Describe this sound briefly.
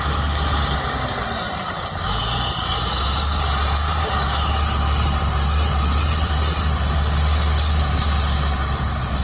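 Shantui crawler bulldozer's diesel engine running steadily under load as the dozer pushes rock and soil fill with its blade.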